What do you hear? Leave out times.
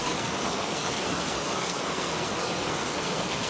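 Steady rain falling: an even hiss of many drops.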